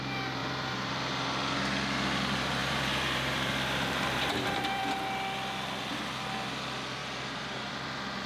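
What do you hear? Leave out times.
John Deere 2038R compact tractor's three-cylinder diesel engine at work with its front loader.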